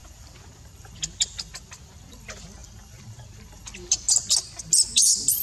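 Baby monkey giving high-pitched squealing cries: a few faint squeaks about a second in, then from about four seconds a rapid run of loud, short rising-and-falling squeals.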